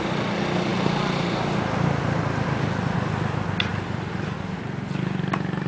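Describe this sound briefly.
A motor vehicle's engine running as it passes.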